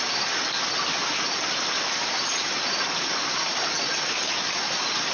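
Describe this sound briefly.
Steady rushing noise like rain or running water, with a few faint scattered ticks.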